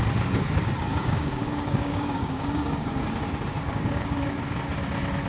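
Diesel engines of a Caterpillar excavator and a crawler bulldozer running as they work dirt, a steady heavy rumble with a held hum midway.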